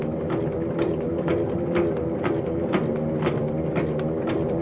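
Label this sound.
clicking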